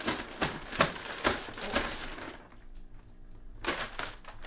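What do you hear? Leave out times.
Clear plastic wrapping crinkling and crackling as it is pulled off a compressed, roll-packed mattress.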